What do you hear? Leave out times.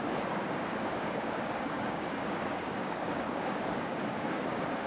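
Shallow mountain stream rushing and babbling over rocks: a steady, even wash of flowing water.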